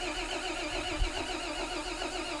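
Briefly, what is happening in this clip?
The starter motor cranks the 1949 White WB-20 tow truck's engine.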